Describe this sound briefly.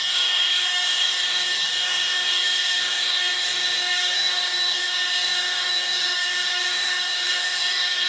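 Proxxon mains-powered rotary drill running steadily in a pantograph engraver, its D-cutter milling nickel silver sheet: a constant high whine with cutting noise.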